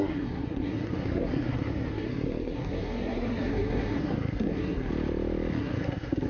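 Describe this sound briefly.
Dirt bike engine being ridden along a rough bush trail.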